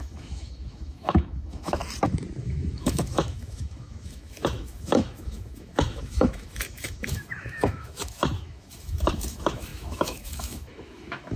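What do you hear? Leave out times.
Knife chopping fruit on a cutting board.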